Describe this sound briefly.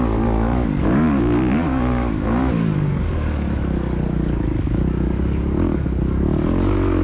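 2023 Kawasaki KX250's four-stroke single-cylinder engine under hard riding, revving up and shutting off again and again.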